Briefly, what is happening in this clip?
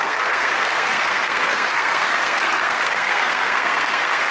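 Concert audience applauding after the orchestra's last note: a brief hush.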